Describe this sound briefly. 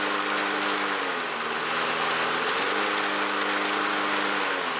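Single-cylinder Briggs & Stratton Quantum 5.25 hp engine on a push mower running.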